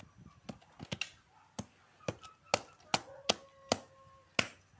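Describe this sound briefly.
Large knife chopping firewood sticks.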